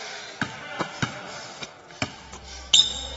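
Basketball bouncing a few separate, irregular times on a hardwood gym floor, then sneakers squeaking on the court as play picks up near the end.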